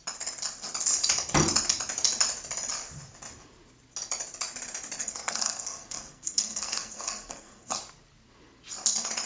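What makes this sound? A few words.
Christmas ornament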